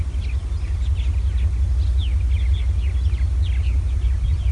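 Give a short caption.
Shoreline ambience of birds calling over a steady low rumble.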